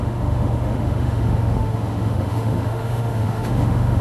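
Quad bike (ATV) engine running steadily at low speed, a loud, even low drone as it rides along a muddy dirt track.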